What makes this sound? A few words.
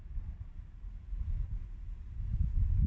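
camp stove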